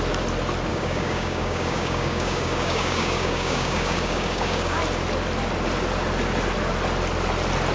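Canal tour boat's motor running steadily with a low even hum, and water washing along the hull as the boat moves.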